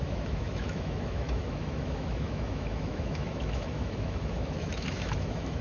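Small mountain stream running over rocks, with light splashes of water scooped by hand and splashed onto a face about five seconds in.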